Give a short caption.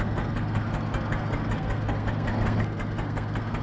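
An engine running steadily.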